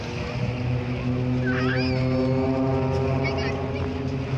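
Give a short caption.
Extra EA-300 aerobatic planes' piston engines and propellers droning as the formation flies past.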